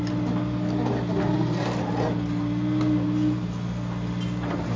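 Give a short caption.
Komatsu PC200 hydraulic excavators working: diesel engines running with a steady hum, with scattered knocks and clanks as the buckets dig.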